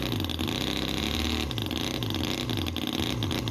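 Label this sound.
model engine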